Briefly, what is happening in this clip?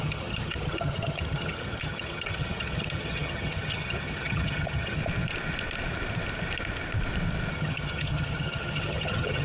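Underwater ambience picked up by a camera below the surface on a coral reef. A muffled low rumble of moving water runs under a faint steady hum, with many scattered sharp clicks and crackles throughout.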